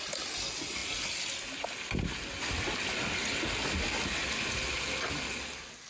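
A large steel frying pan full of fried trout set down with one heavy thud on a metal stand about two seconds in, followed by the hot fish sizzling in the pan with a few small clicks of a spatula, fading out near the end.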